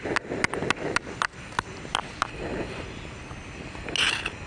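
Stone pestle pounding ginger in a stone mortar: about ten sharp knocks, roughly four a second, slowing and stopping a little under two and a half seconds in. A short scrape follows about four seconds in, as a metal spoon scoops the crushed ginger out of the mortar.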